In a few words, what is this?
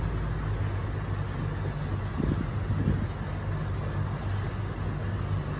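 boat engine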